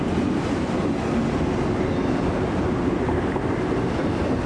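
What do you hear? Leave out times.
Long freight train of autorack cars rolling past at speed: a steady, unbroken rumble of steel wheels on rail with clickety-clack over the rail joints.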